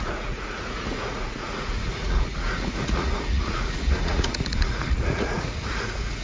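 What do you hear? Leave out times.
Mountain bike being ridden along a forest trail: tyres rolling over dirt and the bike rattling, with wind rumbling on the microphone.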